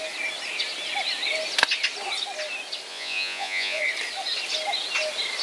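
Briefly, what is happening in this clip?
Outdoor chorus of many birds chirping and calling.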